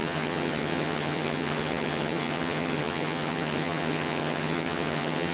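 Steady rush of water as a bucket of water is poured into a water pump's top port to prime it before starting.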